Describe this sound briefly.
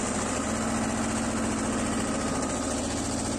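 BJR F 3800 compact tractor's two-cylinder Lombardini 5LD 825-2 diesel running steadily while it pulls a box scraper that levels a dirt track.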